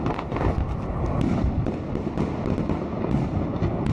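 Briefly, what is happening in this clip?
Fireworks display.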